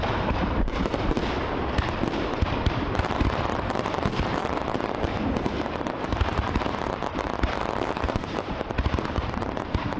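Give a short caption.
Aerial firework shells launching and bursting in rapid succession, their bangs overlapping into an almost continuous barrage.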